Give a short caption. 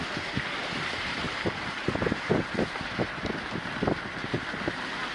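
A vehicle horn honks on a street.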